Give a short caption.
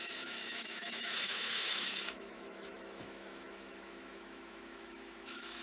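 Wood lathe running while a gouge cuts into a spinning sugar pine blank: loud scraping bursts over the motor's steady hum.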